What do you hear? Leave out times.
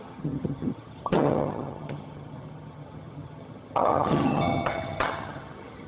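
A bowling ball lands on the lane with a thud and rolls away.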